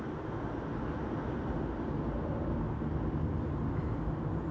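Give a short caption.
MTR East Rail Line electric train pulling out of an underground platform into the tunnel.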